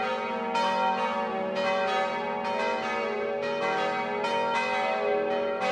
The church bells at the Mother Gods Procession day.
Clervaux, Prozessionsglocken
Die Kirchenglocken am Tag der Muttergottesprozession. Aufgenommen von Pierre Obertin im Mai 2011.
Clervaux, procession de cloches
Les cloches de l’église le jour de la procession de la Vierge. Enregistré par Pierre Obertin en mai 2011.
Project - Klangraum Our - topographic field recordings, sound objects and social ambiences